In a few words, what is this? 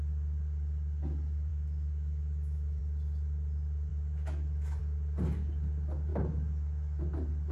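PVC pipe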